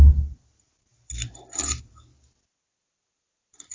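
Handling noise at a workbench: a dull low thump at the start, then a few light clicks and clinks of small metal parts being handled, a pair about one and a half seconds in and another near the end.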